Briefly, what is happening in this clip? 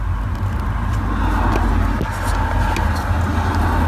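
Pocket knife blade working at a plastic zip tie.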